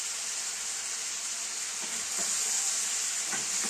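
Cubed potatoes and sausages sizzling steadily in hot ghee and oil in a pan, with a wooden spoon knocking against the pan a few times in the second half as the food is stirred.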